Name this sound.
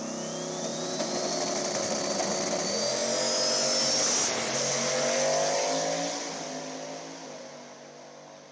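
race car engine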